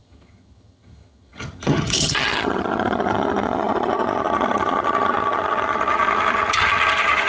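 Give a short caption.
Workshop handling sounds.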